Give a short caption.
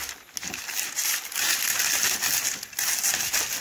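Clear plastic shipping wrap crinkling and rustling as it is pulled, bunched and peeled off a kayak, in quick irregular crackles.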